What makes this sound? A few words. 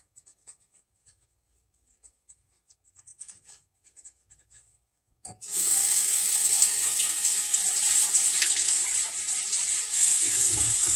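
water tap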